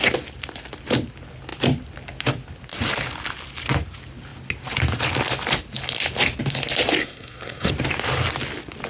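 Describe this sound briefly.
Clear glitter slime with small beads mixed in being stretched, squeezed and pressed by hand: irregular runs of sticky crackles and small pops.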